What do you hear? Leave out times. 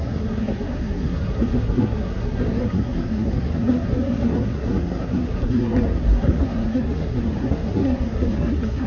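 Car driving along a rough grassy field track, heard from inside the cabin.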